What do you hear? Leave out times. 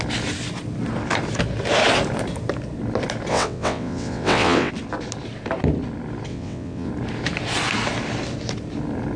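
Desk objects being handled: a few brief rustling swishes and several sharp knocks as a planner, pen and book are moved about and set down on a wooden desk.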